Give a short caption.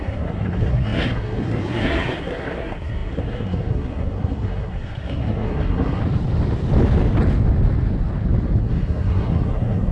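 Wind buffeting a GoPro Hero7's microphone during a fast snowboard run, with the board's edge hissing and scraping over packed snow in short swells during turns, several times.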